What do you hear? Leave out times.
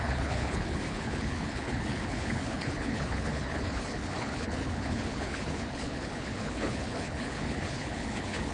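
Hailstorm downpour: a steady hiss of heavy rain and hail falling on garden plants and paving.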